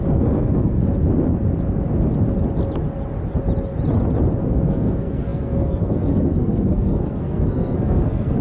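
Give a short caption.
Low, steady jet rumble of an Airbus A320-233's IAE V2500 engines on final approach, mixed with wind on the microphone.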